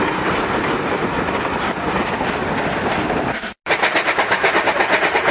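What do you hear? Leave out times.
Steam locomotive chuffing in a fast, even beat.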